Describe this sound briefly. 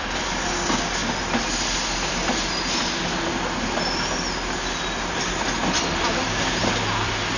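Mk3 passenger coaches and a Driving Van Trailer rolling slowly past on a shunt, wheels clicking irregularly over rail joints and pointwork.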